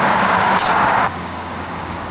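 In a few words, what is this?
golf club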